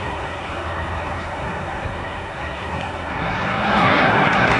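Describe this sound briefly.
Claas Jaguar self-propelled forage harvesters and their tractors running steadily at a distance.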